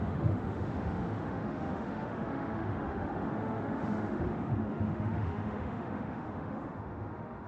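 Steady rumbling vehicle noise, easing off gradually over the last few seconds.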